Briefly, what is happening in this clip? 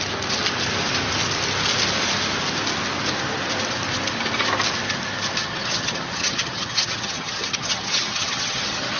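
Knife cutting through firm, peeled fruit held in a plastic bag, a dense crackle of crinkling plastic and blade strokes over a low steady hum.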